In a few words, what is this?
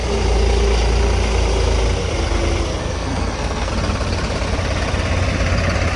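tractor engine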